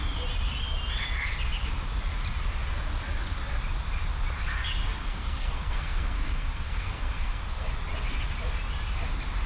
草楠濕地, 南投縣埔里鎮桃米里 - Bird calls
Bird sounds, Morning in the wetlands